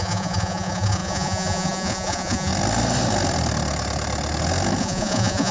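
Mahindra 575 DI tractor's four-cylinder diesel engine running under heavy load as it hauls a loaded trolley, the load enough to lift the front wheels. It runs steadily, getting a little louder after the first second.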